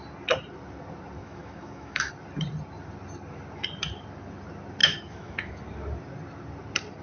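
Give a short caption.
Irregular sharp clicks and clinks while dough is rolled out with a wooden rolling pin on a marble counter: the pin knocking the stone and metal bangles clinking on the wrists.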